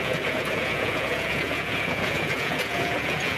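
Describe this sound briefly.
John Deere 5210 tractor's three-cylinder diesel engine running steadily under load while pulling a rotavator through the soil, heard from the driver's seat.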